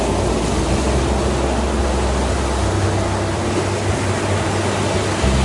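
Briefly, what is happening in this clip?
Ocean surf: waves breaking and washing up onto a sandy beach, a steady rushing noise with a low hum underneath.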